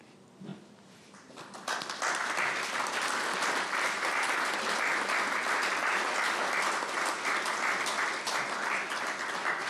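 An audience applauding. The clapping breaks out about two seconds in, keeps up steadily and dies away near the end.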